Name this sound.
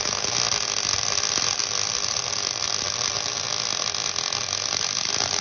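welder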